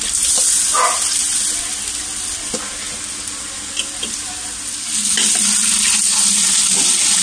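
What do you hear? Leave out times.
Water running from a tap.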